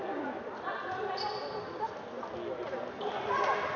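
Floorball game sounds echoing in an indoor sports hall: players' shouts and calls over the court. A brief high squeak comes about one and a half seconds in, and a light knock of stick or ball comes about two seconds in.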